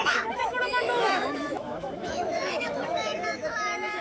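Several distressed voices, women talking over one another and a young boy crying, in an agitated huddle.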